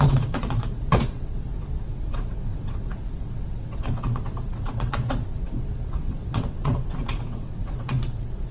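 Typing on a computer keyboard in several short runs of keystrokes, entering terminal commands, over a steady low hum.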